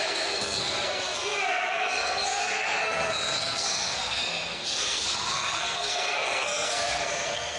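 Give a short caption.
Indoor basketball game in a large, echoing gym: the ball being bounced on the court and players moving, under steady shouting and chatter from players and spectators.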